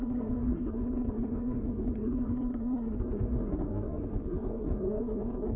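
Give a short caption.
2016 Aprilia RSV4 RF's V4 engine running loud through a de-catted SC Project CRT exhaust at highway cruise, its pitch sagging slowly.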